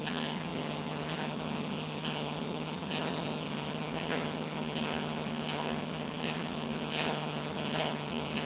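Ragi nachos sizzling as they deep-fry in a large kadai of hot oil, over a steady low hum. The wire spider strainer and ladle give short, irregular scrapes and clinks against the pan.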